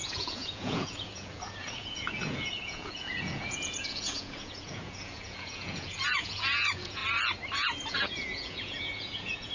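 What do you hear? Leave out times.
Forest ambience full of birds chirping and calling.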